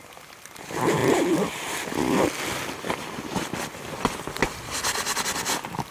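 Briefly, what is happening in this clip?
Gloves and a nylon shell jacket rustling and crackling close to the microphone as a snow-study field notebook is handled.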